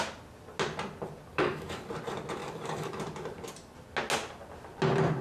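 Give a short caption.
Hand screwdriver backing bolts out of the top of a WEN 3410 air filtration unit's housing: scattered sharp metal clicks and clinks with quieter scraping and rubbing between them.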